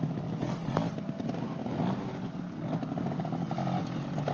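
Trials motorcycle engine running at low revs while the bike is ridden up over boulders, with a few short throttle blips near the end.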